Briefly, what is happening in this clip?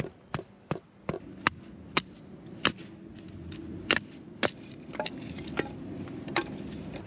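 Wooden baton knocking on the spine of a knife to split firewood.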